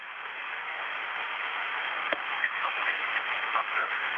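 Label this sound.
radio static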